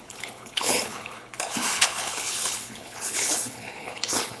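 Wooden chopsticks clinking and scraping against ceramic rice bowls, in a string of short, irregular strokes, while stewed pork belly and sauerkraut over rice are eaten.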